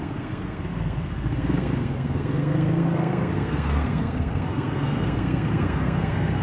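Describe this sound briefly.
Small motorcycle engines passing on a street over a steady traffic hum.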